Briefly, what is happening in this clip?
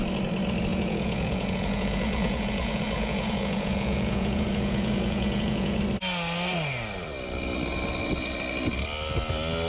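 Two-stroke chainsaw running at a steady high speed.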